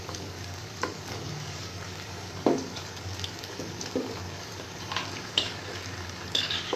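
Yogurt-marinated chicken going into a pan of hot oil-fried masala, sizzling steadily. A metal spoon scrapes and knocks against the bowl and pan several times.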